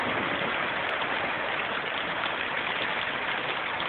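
Steady hiss of rain on flood water, even throughout with no distinct splashes or engine note standing out.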